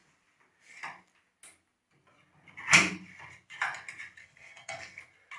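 Scattered light clicks and knocks from handling a front-loading washing machine, with a louder knock about three seconds in and a faint low hum setting in shortly before it.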